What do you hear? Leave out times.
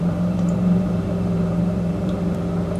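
Steady low electric hum of an aquarium filter pump motor running, holding one even pitch throughout.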